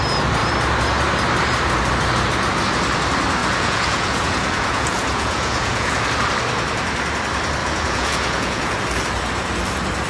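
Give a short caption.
A train running along the tracks.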